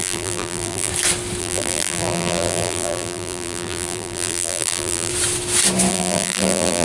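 Dry tulip poplar bark fibers being pulled apart and rubbed between the hands, giving soft, scattered crackling rustles a few times a second at irregular spacing. A faint steady hum runs underneath.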